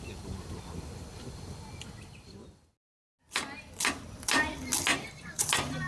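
Kitchen knife mincing garlic on a wooden cutting board: about seven sharp knocks, roughly two a second, starting about halfway through after a faint background hush.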